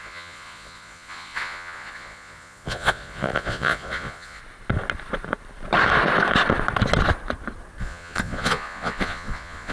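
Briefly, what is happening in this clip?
Close handling noise from an action camera being set up and mounted.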